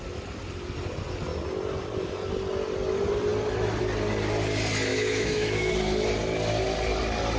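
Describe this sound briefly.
Isuzu Gemini car's engine and road noise while driving.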